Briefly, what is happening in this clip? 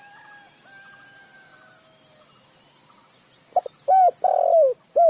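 Spotted dove cooing.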